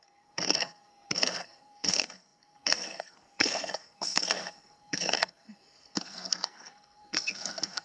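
A prospecting pick striking into stony red soil, a steady run of about ten blows a little more than one a second, digging down to a metal detector's target.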